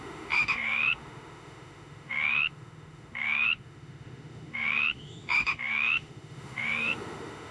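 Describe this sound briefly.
Frog calling.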